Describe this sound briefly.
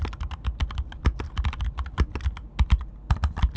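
Modded RK61 mechanical keyboard with stock Tecsee Sapphire V2 tactile switches and Artifact Shield Cherry-profile keycaps, dampened with silicone pour, tape and PE foam mods, typed on steadily. It gives a fast, continuous run of keystroke clacks.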